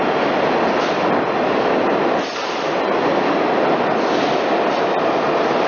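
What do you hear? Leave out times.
New York City subway train of stainless-steel cars running into and along an underground station platform: a loud, steady rumble and clatter of steel wheels on rails.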